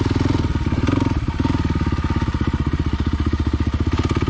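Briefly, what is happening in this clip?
Kawasaki KLX 300R's single-cylinder four-stroke engine running steadily and loudly as the dirt bike is ridden.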